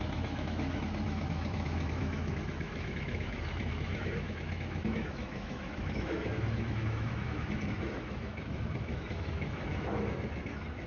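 A vehicle engine running steadily with a low hum that shifts in tone about six seconds in. A brief knock about ten seconds in.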